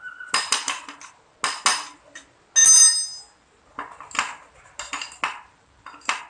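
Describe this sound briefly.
Hand tools clinking and tapping on the metal housing of a motor unit as it is worked on: a run of irregular short metallic clicks and knocks, some ringing brightly.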